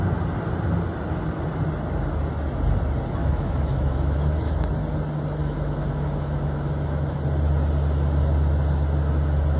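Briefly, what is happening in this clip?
Coach engine running with steady low rumble and road and cabin noise, heard from inside the moving vehicle.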